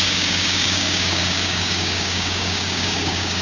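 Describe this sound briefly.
Farm tractor engine running steadily.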